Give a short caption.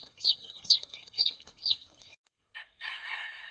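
A string of short animal-call clips, each cut off abruptly.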